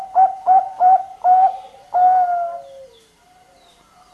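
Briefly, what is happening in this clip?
Zebra dove (perkutut) cooing.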